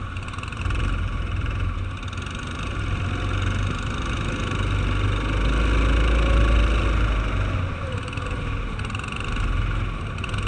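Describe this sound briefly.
Go-kart engine running hard at race pace, its pitch falling into corners and rising again on acceleration, with a strong low rumble underneath. Another kart's engine is close ahead.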